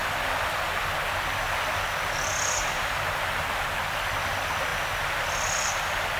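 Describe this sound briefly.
Yarra River water rushing in a steady, even wash.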